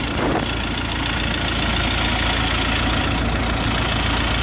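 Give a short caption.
A motor running at a steady idle, with a constant low hum.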